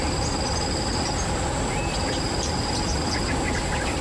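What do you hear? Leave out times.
Steady chorus of insects.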